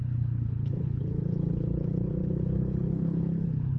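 Motorcycle engine running at a steady cruise under the rider, with road and wind noise. The engine note steps up about a second in and drops back near the end.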